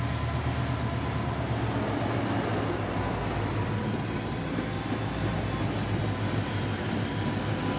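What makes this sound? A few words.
freight train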